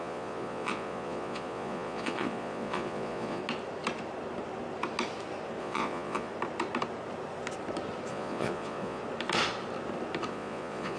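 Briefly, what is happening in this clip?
Screwdriver working the captive screws on a Dell Latitude E7470's bottom cover: irregular sharp clicks, with a clicking screw the sign that it is fully unscrewed.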